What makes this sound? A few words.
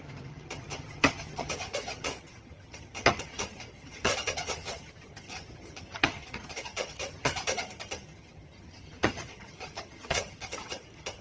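punching bag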